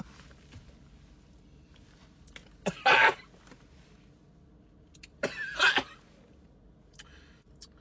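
A man coughs twice, the first into his hand about three seconds in, the second near six seconds.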